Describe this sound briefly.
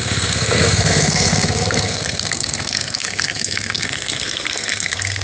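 A stream of water from a small battery-powered motor pump pouring and splashing into a shallow pool of water in a hole in the ground, with many small drips and splashes.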